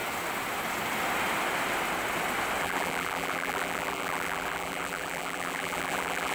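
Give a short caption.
Heavy monsoon rain falling, a dense steady hiss that swells a little now and then.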